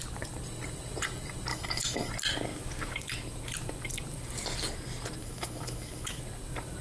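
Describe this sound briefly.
Close-miked chewing of a plant-based burger patty: soft wet mouth clicks and smacks.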